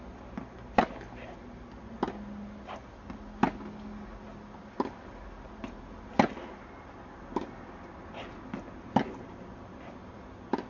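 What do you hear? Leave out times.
Tennis balls being struck with rackets in a practice rally.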